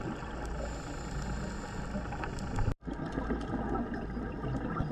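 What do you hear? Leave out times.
Scuba diver breathing through a regulator, heard underwater.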